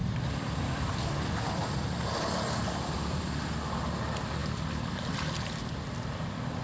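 Wind rumbling on the microphone: a steady low, fluttering rumble over a faint outdoor hiss, with a few faint ticks about five seconds in.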